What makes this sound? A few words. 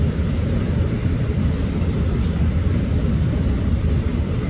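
ambient rumble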